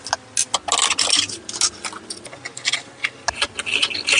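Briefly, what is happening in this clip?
Small metal hand tools tapping, clicking and scraping against the rusty steel case of an oversized lighter, in short irregular bursts with quiet pauses between them.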